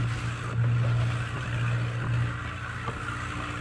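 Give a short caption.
Boat engine towing a small fishing skiff.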